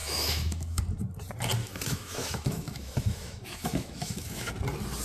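Crinkling and rustling of plastic shrink-wrap on fireworks boxes being handled, with scattered small clicks and taps.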